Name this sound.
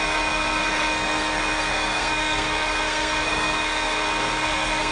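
hair dryer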